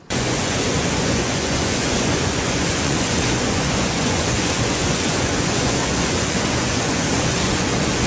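Waterfall pouring down a rock face and splashing onto the rocks close by: a loud, steady rush of water that cuts in suddenly just after the start.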